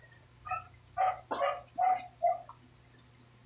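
Eating noises of a person chewing saucy chicken from the hand, with small wet mouth clicks. Four short pitched animal calls come in quick succession, starting about half a second in, and are the loudest sounds.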